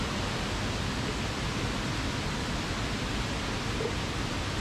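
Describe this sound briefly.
Steady, even rush of a waterfall.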